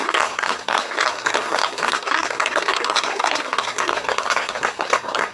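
Audience applauding, many hands clapping, the clapping thinning out near the end and stopping.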